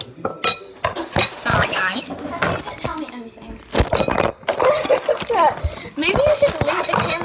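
A metal potato masher and spoon knocking and clinking against a glass mixing bowl as water beads are mashed, with many sharp clicks, mixed with children's voices and laughter.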